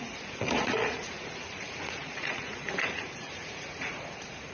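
Light plastic clicks and knocks from parts being handled inside an opened Epson L3210 ink tank printer, at the print head carriage: a short cluster of knocks about a second in, then a few faint clicks around two and three seconds.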